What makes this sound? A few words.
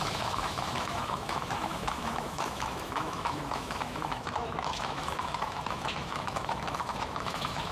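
horse hooves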